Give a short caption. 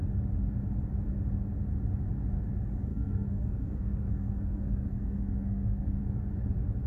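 Container ship under way, heard aboard: a steady low rumble with a constant hum from the engine and hull vibration.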